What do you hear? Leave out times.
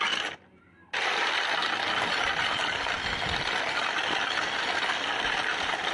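Small toy RC cement mixer truck driving over rough, gritty concrete: its plastic wheels and battery drive motor make a steady rattling, crunching whir.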